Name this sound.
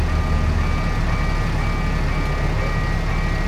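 crossing signal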